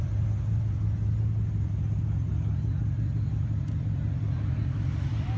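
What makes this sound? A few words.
car engine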